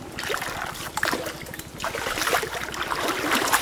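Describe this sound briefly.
Water sloshing and splashing in irregular surges.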